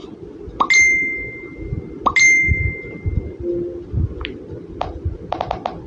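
Two bright bell-like dings about a second and a half apart, each struck sharply and ringing on for about a second as it fades, followed by a few short clicks in the second half.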